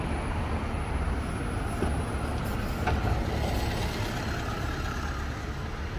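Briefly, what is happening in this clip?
City road traffic with buses passing: heavy engines rumbling and tyres on the road, swelling and fading several times as vehicles go by.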